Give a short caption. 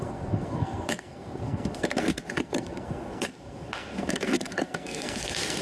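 Sharp clicks and cracks in irregular short clusters.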